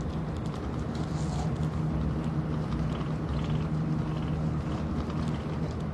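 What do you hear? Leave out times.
Running noise inside the cabin of an Airport Railroad Express train at speed: a steady rumble with a constant low hum.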